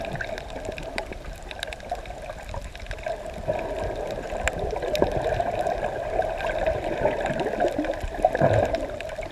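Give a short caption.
Water heard from underwater: muffled, steady sloshing and gurgling, with a few sharp knocks.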